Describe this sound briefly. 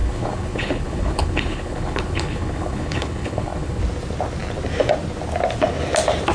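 A thin plastic water bottle crinkling and clicking in the hands as it is drunk from, in scattered short crackles and clicks.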